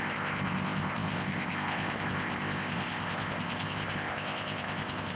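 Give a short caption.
Belgian Air Force F-16's Pratt & Whitney F100 jet engine, a loud, steady jet noise that holds an even level without rising or falling.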